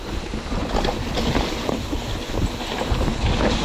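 Wind rushing over the microphone of a mountain bike descending a muddy downhill trail at speed. Tyre noise runs under it, with frequent small rattles and clicks from the bike over rough ground.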